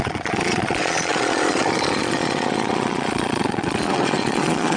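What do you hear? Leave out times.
Old Mastercraft two-stroke chainsaw, just started, running loud.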